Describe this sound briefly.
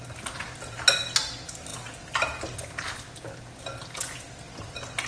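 Metal spoon clinking and scraping against a glass mixing bowl while mutton is worked by hand into a yogurt marinade: irregular light clinks.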